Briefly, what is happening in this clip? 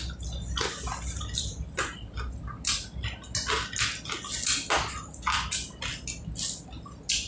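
Close-miked eating sounds: fingers working rice into prawn curry on a plate, and chewing.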